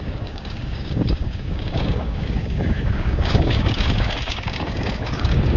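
Wind buffeting the microphone of a camera riding on a downhill mountain bike at speed, over the rumble of knobby tyres on loose gravel and the steady rattle and clatter of the bike on the rough trail.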